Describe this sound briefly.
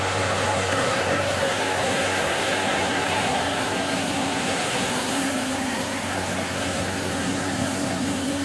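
Minneapolis-Moline G-1050 tractor's six-cylinder engine running steadily as it pulls a wheel hay rake.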